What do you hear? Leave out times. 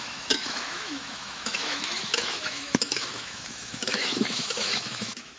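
Radish pieces sizzling in hot oil and spices in a steel karahi while a spatula stirs them, scraping and clinking against the pan several times.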